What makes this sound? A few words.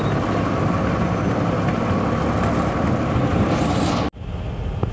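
vehicle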